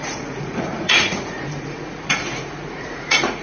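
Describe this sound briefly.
Metal ladle stirring a thick egg and gram-flour curry in an aluminium pot, knocking and scraping against the pot's side in sharp separate strikes.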